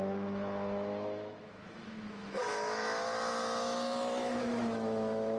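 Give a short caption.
BMW 318i E36 STW race car's two-litre engine at full throttle up a hillclimb course. The revs climb.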